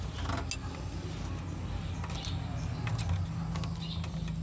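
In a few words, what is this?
motor hum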